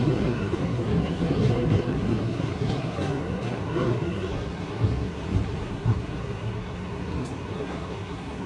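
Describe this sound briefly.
Subway train running in an R188 car, a dense rumble with wheel-on-rail clatter that fades steadily as the train slows into a station.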